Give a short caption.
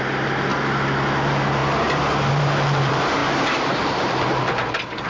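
Old lorry's engine running loud with a steady low hum as the truck comes along a dirt track, with noise up to the high end.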